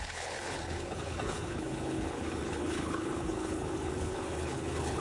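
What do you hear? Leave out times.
A Peterson 5710 horizontal grinder's heavy diesel engine running steadily under load, with no pauses or changes in pitch.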